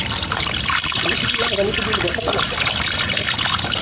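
Shallow water trickling and splashing as it runs down a mud bank into a pool, with faint voices in the background.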